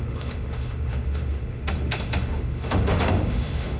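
Buttons on a snack vending machine's keypad being pressed: a run of light clicks, with louder knocks about three seconds in.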